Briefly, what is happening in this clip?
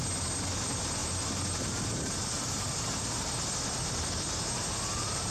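Helicopter's turbine engines running on the ground: a steady, loud rush of rotor and engine noise with a thin high-pitched turbine whine.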